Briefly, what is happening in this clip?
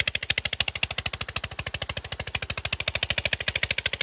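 Single-cylinder stationary diesel engine with a large flywheel running steadily under load, chugging with a fast, even beat as it drives an irrigation water pump.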